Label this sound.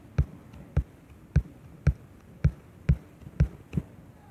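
touchscreen taps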